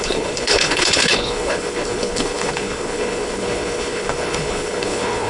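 A quick run of sharp clicks and taps about a second in as a fabric-covered rope bowl is pressed and shifted at a stopped sewing machine, then a few faint ticks over a steady low hum.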